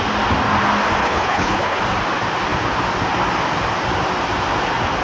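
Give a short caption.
Steady, even rushing noise of wind and ambient sound at an open-air railway platform.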